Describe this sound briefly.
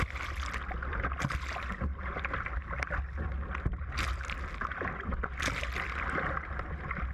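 Water rushing and splashing along a surfski's hull as it is paddled through breaking waves, with many short sharp splashes of spray and paddle strokes. A steady low rumble of wind buffets the bow-mounted microphone underneath.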